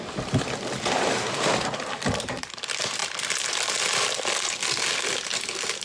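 Sealed plastic bags of LEGO pieces crinkling and rustling as they are handled. The crinkling is loudest a little past the middle.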